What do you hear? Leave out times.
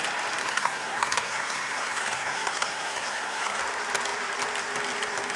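Model train passenger coaches rolling past on the track, their wheels rattling and clicking rapidly and irregularly over the rails.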